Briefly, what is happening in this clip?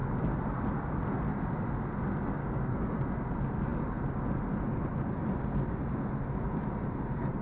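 Steady road and engine noise of a car cruising at road speed, heard from inside the cabin: tyre rumble and engine drone at an even level with no sudden sounds.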